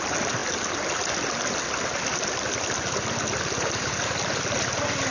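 Steady rush and slosh of floodwater as people wade through it and a motorcycle is pushed through the water.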